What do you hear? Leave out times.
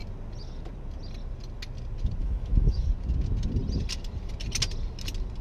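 Shock-corded aluminium poles of a folding camp chair frame clicking and rattling as the sections are unfolded and snapped together.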